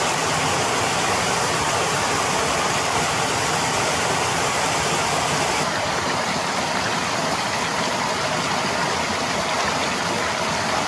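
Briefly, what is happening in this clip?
Small waterfall spilling over a rock ledge and water rushing down a rocky stream bed, a steady splashing rush.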